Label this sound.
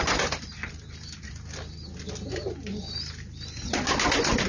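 pigeon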